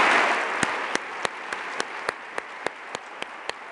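Audience applause dying away, with a steady run of single sharp claps, about three or four a second, carrying on as the rest fades.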